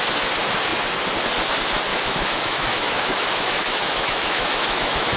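Steady rushing of a river and waterfall close by. Scattered light clicks and rustles come from footsteps on the path and from the handheld action camera.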